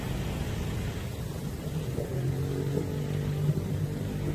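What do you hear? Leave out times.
A motor engine running steadily under a low rumble.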